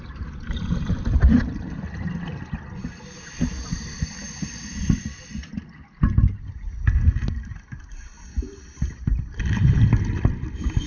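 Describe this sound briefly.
Scuba regulator breathing heard underwater.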